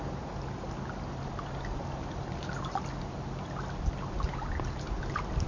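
Lake water lapping and trickling, a scatter of small irregular splashes and drips over a steady low background noise, with a few low thumps in the second half.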